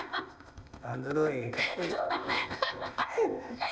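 Several people laughing together, with a few words among the laughter and a brief lull about a second in.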